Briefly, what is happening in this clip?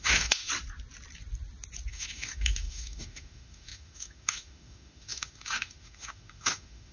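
Hands stretching, pulling and squishing sticky clear glitter slime: irregular sticky crackles, clicks and small pops.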